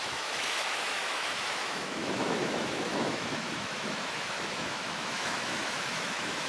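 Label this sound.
ocean surf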